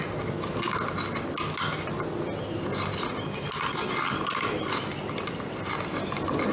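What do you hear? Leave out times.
Hand-cranked eggbeater drill boring through a wooden bar with a larger bit: irregular clicking from the gears and rasping of the bit in the wood, with a few sharper knocks.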